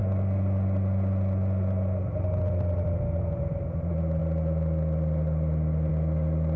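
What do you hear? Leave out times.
Motorcycle engine running loud and steady.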